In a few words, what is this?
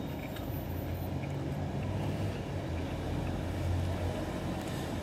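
vehicle engine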